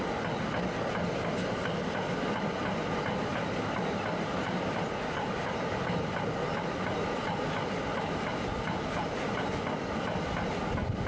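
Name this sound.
freight train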